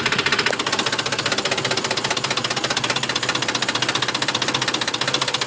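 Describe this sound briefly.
2005 Ford F-150's 5.4-litre V8 idling with a rapid, steady knocking. The owner says the knock comes only at idle or very low RPM, goes away when accelerating, and has made the engine stall at idle.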